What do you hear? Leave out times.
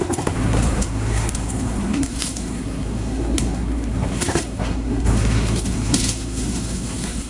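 Bobcat E42 mini excavator's diesel engine running steadily under load as its bucket lifts and drags cedar trees out of a pile, with repeated sharp cracks and snaps of branches and wood.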